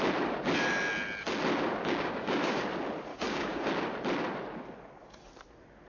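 A rapid burst of gunfire on a film soundtrack: many overlapping shots from the first moment, with a brief high whistling tone about half a second in, fading out and stopping about four and a half seconds in.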